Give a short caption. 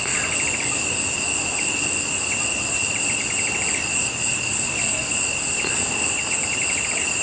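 A faint insect chorus: steady high-pitched trilling that never stops.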